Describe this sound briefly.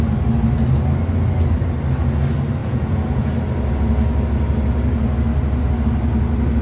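Scania N280UB city bus running on compressed natural gas, heard from inside the passenger cabin while driving. The engine and automatic transmission drone steadily, with the pitch rising and falling as the bus speeds up and slows.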